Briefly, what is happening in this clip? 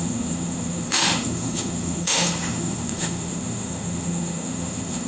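Three sharp metallic clicks of small sewing-machine tension-assembly parts being handled.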